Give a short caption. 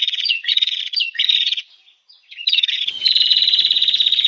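Bird-lure recording of a prenjak lumut.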